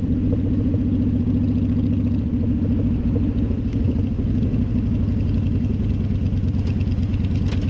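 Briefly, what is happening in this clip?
Motorcycle engine running under way.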